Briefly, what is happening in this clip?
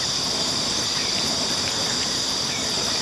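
Steady, continuous high-pitched drone of an insect chorus in a wetland.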